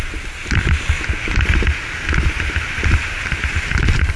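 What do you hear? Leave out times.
Mountain bike descending a rough forest trail, heard from a helmet-mounted camera: a steady rumble of wind on the microphone and tyres on dirt, with frequent rattles and knocks as the bike goes over stones and bumps.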